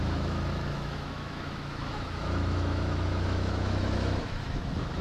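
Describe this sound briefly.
Yamaha R15's single-cylinder engine running as the bike is ridden.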